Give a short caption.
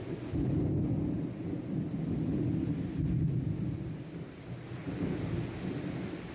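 Heavy rain pouring steadily onto pavement.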